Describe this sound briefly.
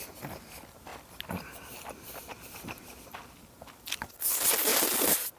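A person slurping hot kalguksu noodles.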